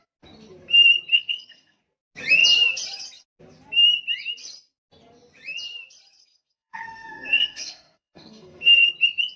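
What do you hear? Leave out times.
Sooty-headed bulbul (kutilang) singing.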